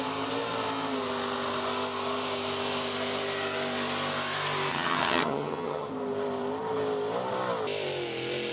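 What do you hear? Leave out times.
Mud trucks' engines held at high revs, near full throttle, while driving through a mud pit.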